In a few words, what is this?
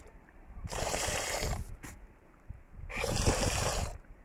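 milk squirt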